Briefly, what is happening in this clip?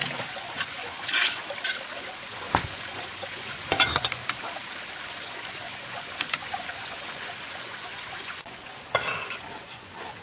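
Steel bricklayer's trowel scraping and spreading wet cement mortar on clay bricks, with sharp taps and clinks as bricks are set in place.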